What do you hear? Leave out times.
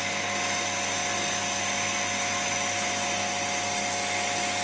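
Homemade CNC lathe roughing a taper in mild steel bar under flood coolant: a steady machine hum with constant whining tones over the hiss of cutting and running coolant.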